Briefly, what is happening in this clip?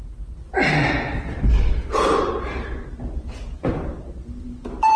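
Hard exhaled breaths during dumbbell plank rows, with dumbbells thudding down on a rubber gym floor.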